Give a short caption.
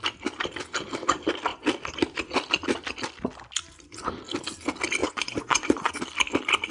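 Close-miked eating: wet chewing of noodles and crunching of green onion kimchi stalks, with many quick mouth clicks.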